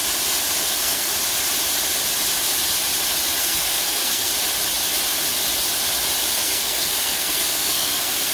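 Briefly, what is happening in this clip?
Waterfall rushing.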